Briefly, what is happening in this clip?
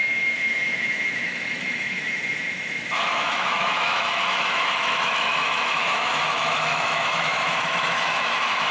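Onboard sound-decoder engine effects of Kato N-gauge DCC locomotives switching on, played through their tiny built-in speakers.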